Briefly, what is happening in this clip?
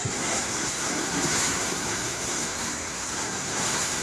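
Liberty ship's propeller turning slowly with its blades breaking the surface, churning and splashing the water at the stern.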